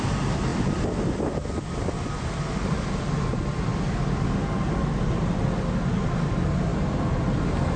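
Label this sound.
ship engine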